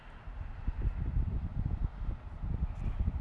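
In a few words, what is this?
door trim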